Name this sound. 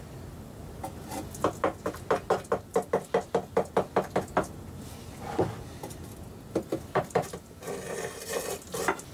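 baking tray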